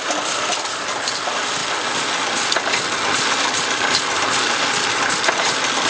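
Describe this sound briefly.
Chandler & Price platen letterpress running steadily, with a dense run of regular mechanical clicks and clatter as the platen opens and closes on each hand-fed card for debossing.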